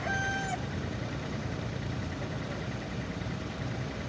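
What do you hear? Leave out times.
Steady low rumble of a ship's engine running.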